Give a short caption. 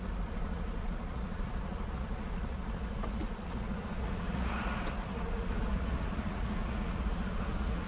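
Truck's diesel engine running at low speed, a steady low hum heard from inside the cab as the lorry rolls slowly along.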